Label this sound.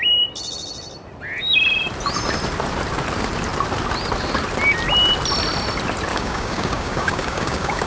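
birds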